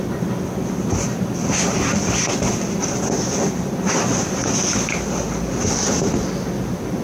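Small dog and kitten scuffling on a bed: bedding rustling, with scattered light taps and thumps as they tussle.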